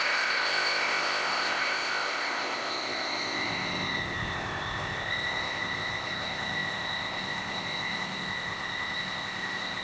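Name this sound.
motorcycle engine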